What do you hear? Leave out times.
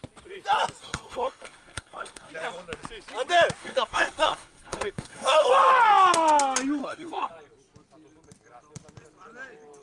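Footballs being kicked and volleyed, a scattered run of sharp thuds of boot on ball. Players shout over them, in two loud stretches of calling.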